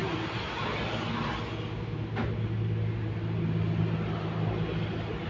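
Steady low mechanical drone of a running engine or motor, with a single sharp click about two seconds in.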